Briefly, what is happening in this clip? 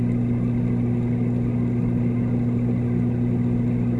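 Steady, unchanging hum of a reef aquarium's water pumps, picked up by a camera submerged in the tank: a low drone with a strong low tone and its overtone, carried through the water.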